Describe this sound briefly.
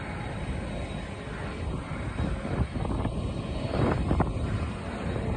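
Jet aircraft engines running, a loud steady rushing noise.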